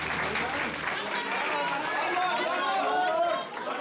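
A small audience clapping for about the first second and a half, then people chatting with a man's voice among them.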